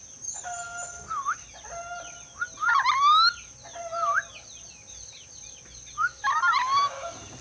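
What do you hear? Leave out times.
Ornate lorikeet (nuri dora) whistling and calling in short rising phrases.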